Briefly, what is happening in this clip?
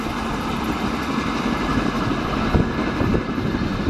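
WAP-4 electric locomotive's horn sounding as it approaches.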